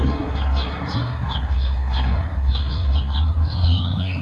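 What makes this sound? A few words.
songbird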